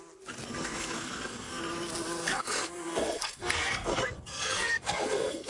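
Buzzing of a flying insect, rising and falling in pitch several times as it swoops close.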